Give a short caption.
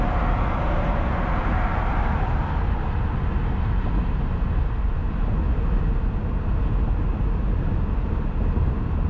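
Car driving at freeway speed: steady road and tyre noise with a low rumble.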